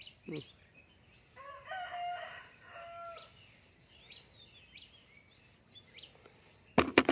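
A rooster crows once about two seconds in, among small birds chirping and a steady high insect whine. Near the end comes a short, loud clatter of sharp knocks.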